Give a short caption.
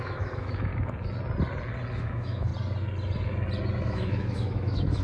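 A steady low engine-like drone.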